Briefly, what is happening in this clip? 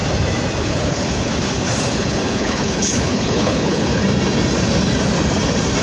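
Norfolk Southern freight cars, autoracks and covered hoppers, rolling past close by: a steady rumble of steel wheels on rail.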